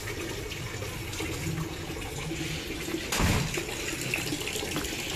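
Water being poured and splashed from a cup into a plastic bucket. A single thump comes a little past halfway.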